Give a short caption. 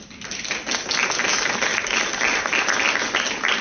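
Audience applauding: a few scattered claps.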